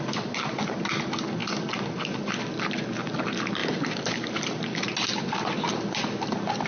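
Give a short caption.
A dog chewing and smacking on strands of cooked noodles: a run of quick, wet mouth clicks.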